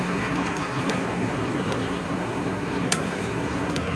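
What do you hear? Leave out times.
A few sharp small clicks, three standing out, as the metal parts of a tractor ignition switch are worked by hand in a bench vise, over a steady background hum with birds chirping.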